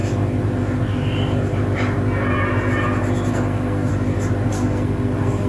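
Pencil scratching on drawing paper in a few short, faint strokes about one and a half to two and a half seconds in, with a light tick about four and a half seconds in, over a steady low hum.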